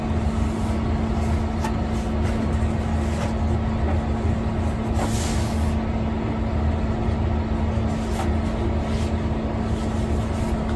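A steady low hum with room noise, and faint soft rustles of dyed cross-stitch fabric being handled and laid flat on a wooden table, a little louder about five and a half seconds in.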